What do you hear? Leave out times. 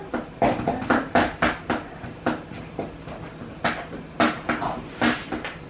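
A serrated knife cutting slits into a raw pie's top crust.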